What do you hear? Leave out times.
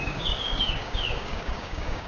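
Wind rumbling on a trail camera's microphone in woodland, with a few short, high bird chirps, some gliding downward.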